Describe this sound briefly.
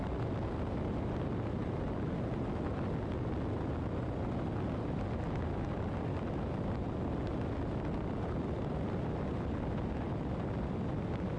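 Steady wind rush and buffeting on a motorcycle-mounted camera's microphone, with the motorcycle's road noise beneath, while riding at a constant cruising speed.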